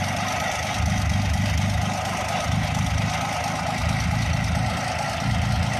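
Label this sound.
aircraft engine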